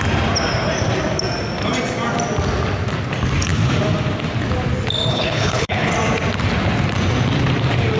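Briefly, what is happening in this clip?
A basketball being dribbled on a gym floor during a game, with repeated bounces and players' voices calling out in a large indoor gym.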